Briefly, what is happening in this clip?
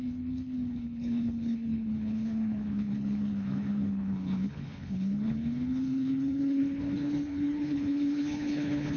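Off-road 4x4's engine revving hard under load in soft sand, its pitch sinking and climbing again and again with the throttle.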